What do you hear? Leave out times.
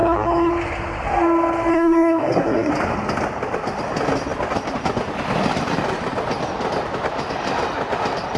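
WAM-4 electric locomotive sounding two horn blasts.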